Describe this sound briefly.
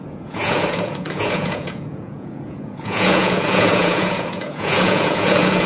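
Sewing machine stitching a pearl-beaded lace edging onto a fabric strip.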